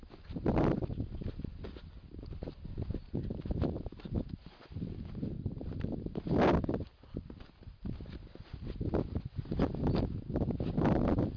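Footsteps crunching through snow with wind and handling noise rumbling on a handheld camcorder's microphone, uneven throughout with louder swells about a second in and again past the middle.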